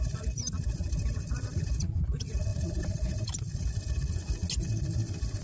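Metal trimming tool scraping and peeling leather-hard clay from the foot of a pot on a spinning potter's wheel, over the wheel's low rumble, with a few sharp clicks.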